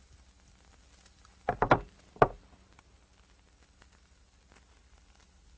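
A quick run of three or four sharp knocks about one and a half seconds in, then a single knock half a second later, over faint crackling and a low hum.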